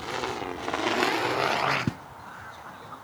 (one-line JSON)
{"title": "Tempelhofer Feld, Berlin - noisy kite", "date": "2018-10-03 17:35:00", "description": "a kite is rattling in the wind (which unfortunately also hits the microphones)\n(Sony PCM D50)", "latitude": "52.48", "longitude": "13.40", "altitude": "47", "timezone": "Europe/Berlin"}